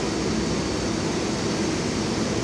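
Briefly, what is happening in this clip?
Stationary R142A subway train standing with its doors open, its air-conditioning and onboard equipment running: a steady hum with a thin, constant high whine.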